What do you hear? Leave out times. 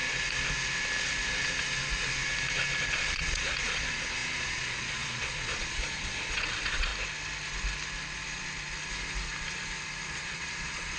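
Snowmobile engine running steadily while riding along a trail, with occasional short sharp knocks.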